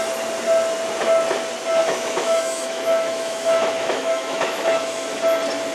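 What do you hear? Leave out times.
Railway level-crossing bell dinging in a steady rhythm while a Seibu 4000 series electric train clatters over the points, its wheels clacking on the rail joints and its motor hum rising in pitch.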